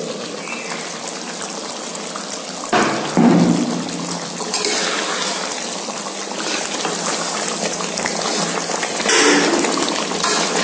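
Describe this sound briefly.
Chicken cooking in a thick gravy in a pan, sizzling.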